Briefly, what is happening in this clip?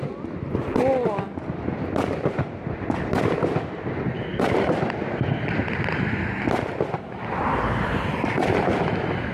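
Aerial fireworks going off.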